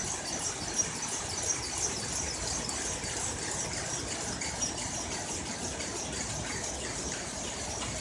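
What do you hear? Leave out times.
Rapier looms, Shiva DR II weaving machines among them, running together at speed: a loud, continuous mechanical clatter with a rapid, even high-pitched ticking beat from their repeating weaving cycles.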